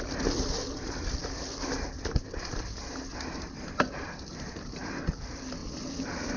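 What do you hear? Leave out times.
Mountain bike riding down muddy dirt singletrack: steady tyre noise on the wet trail and the bike rattling over bumps.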